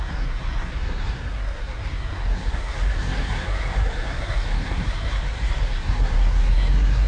all the mornings of the ... - may 31 2013 fri